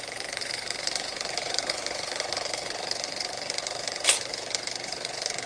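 A steady, fast mechanical rattle like a small running machine, with one sharp click about four seconds in.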